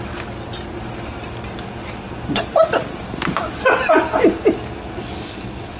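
A person laughing in a run of short, loud bursts, starting about two seconds in and stopping a couple of seconds later, after a stretch of quiet room tone.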